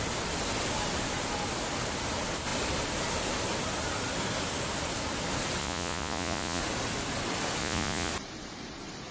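Muddy floodwater rushing down a street in a torrent during heavy rain, a steady rush of water noise that drops abruptly in level near the end.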